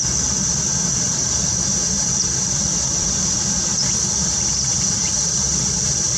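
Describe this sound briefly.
Steady high-pitched chorus of crickets and other insects.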